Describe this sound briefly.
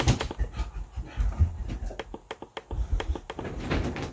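Irregular clicking on a laptop keyboard, a quick uneven run of key clicks with a few low thumps of the machine being handled.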